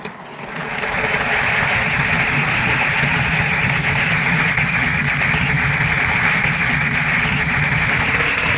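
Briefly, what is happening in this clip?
Toy car's plastic wheels rolling and rattling at speed along an orange plastic track, a steady rumbling rattle.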